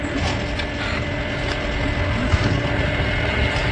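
ABB YuMi collaborative robot arm moving under its program in automatic mode: its joint motors give a low steady hum with a few thin steady tones, and a few faint clicks come in the first second.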